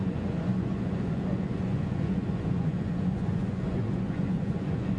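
Steady cabin noise inside a Boeing 747-400 on approach: engines and rushing air, with a strong low hum.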